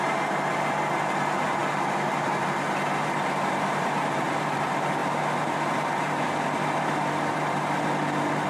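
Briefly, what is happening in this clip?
Tractor engine running steadily nearby, with a constant even drone.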